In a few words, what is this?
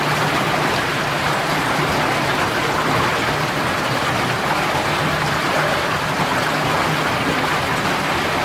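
water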